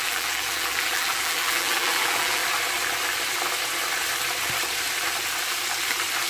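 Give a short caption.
Pieces of boiled meat deep-frying in very hot oil, the oil sizzling and bubbling up around them.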